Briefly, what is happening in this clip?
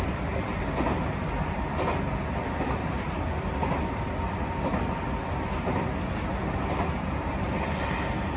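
JR 221 series electric train running along the line, heard from on board: a steady rumble of wheels on rail with clicks over rail joints at irregular intervals. A faint high hum comes and goes.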